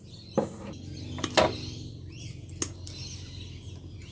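A few sharp clicks and knocks of parts and tools being handled as a Fronius solar inverter is taken apart, its components pulled free of the sheet-metal chassis. Birds chirp faintly in the background.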